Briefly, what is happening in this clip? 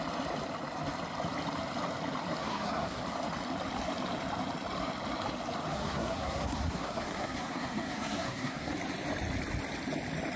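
Small, shallow stream babbling over rocks: a steady sound of running water, with a few brief low thumps.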